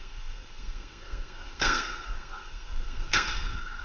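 Two paintball marker shots, about a second and a half apart, each a sharp pop with a short echoing tail.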